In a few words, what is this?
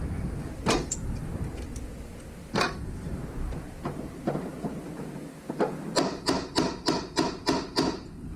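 hand tools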